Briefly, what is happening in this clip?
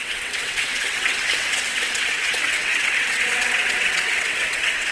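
Audience applauding.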